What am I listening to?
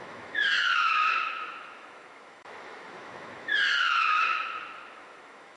CAR BRAKING
Listen the car breaking